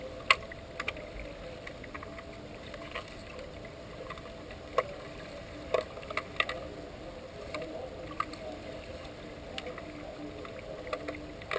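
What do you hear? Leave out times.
Underwater pool sound picked up by a submerged camera.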